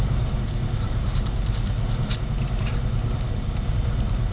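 Pen writing on paper: faint, scattered scratches of the tip over a steady low hum that runs throughout.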